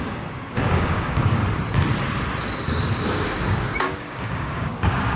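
Basketball bouncing on a hardwood gym floor, the thuds echoing around the hall, with a sharp knock about three and a half seconds in.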